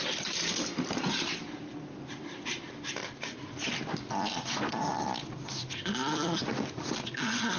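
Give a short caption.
A small Chihuahua-pug mix dog growling in play as it wrestles with a hand, with growls that come and go among steady rustling and scratching on a fabric blanket.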